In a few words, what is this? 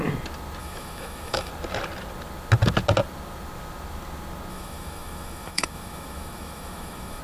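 computer keyboard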